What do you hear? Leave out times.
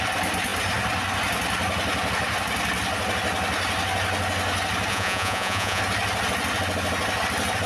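S1115 single-cylinder diesel engine running steadily after being serviced and restarted, with no sign of further trouble.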